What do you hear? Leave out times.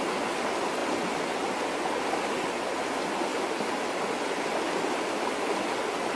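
A swollen river running fast, a steady rush of water.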